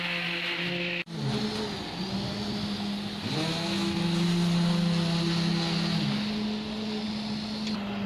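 Concrete truck's diesel engine running steadily, its pitch rising about three and a half seconds in and holding for a couple of seconds before settling back, with a brief cut-out about a second in.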